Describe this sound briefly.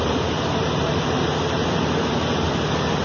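Heavy rain falling steadily onto the river, mixed with the steady drone of the boat's engine as it runs under way.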